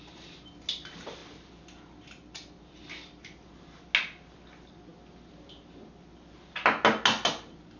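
Eggs being cracked on the rim of a small bowl: single sharp taps spread out, then a quick run of about five taps about six and a half seconds in.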